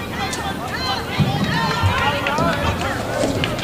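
Indistinct voices calling out across an open field, many short overlapping shouts from players and the sideline with no clear words, over a low outdoor background.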